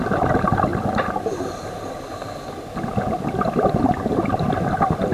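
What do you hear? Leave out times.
Scuba regulator breathing underwater.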